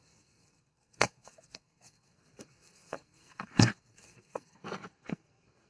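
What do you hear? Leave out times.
Dry straw in a hen's nest box rustling and crackling as a hand reaches in among the eggs.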